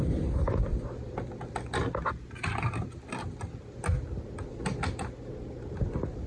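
A run of sharp plastic clicks and taps from handling a Sylvania portable DVD player while a DVD is pressed onto its spindle and the lid is shut, with the loudest click a little past halfway.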